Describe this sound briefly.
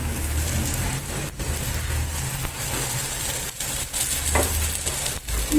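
Msemen (square Moroccan layered flatbread) frying in a lightly oiled pan: a steady sizzle with scattered small crackles.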